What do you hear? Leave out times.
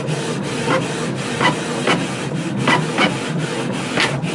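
Canon Pixma TS3420 inkjet printer printing a page.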